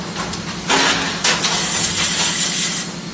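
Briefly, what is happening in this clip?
LS-A6 fully automatic blow moulding machine running.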